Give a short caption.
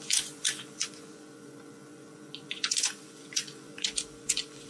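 Close-miked makeup work: a metal spatula mashes and scrapes broken red lipstick inside a plastic bag, with crinkling, scraping and sharp clicks.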